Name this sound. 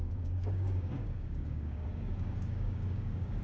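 wheel loader engine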